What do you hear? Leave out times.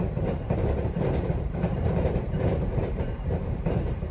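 Steady rumble of a GO Transit bi-level passenger coach rolling along the track, heard from inside the coach, with a few faint clicks of the wheels over the rails.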